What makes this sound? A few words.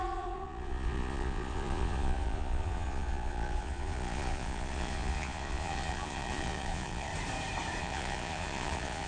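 freight train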